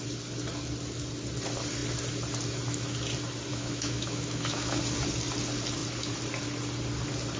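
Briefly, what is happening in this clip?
Hot oil in a kadai sizzling softly as breadcrumb-coated curd rice balls are dropped in one by one to deep-fry.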